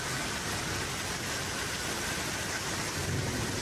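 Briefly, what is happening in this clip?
Heavy rain pouring steadily, with low thunder rumbling now and then.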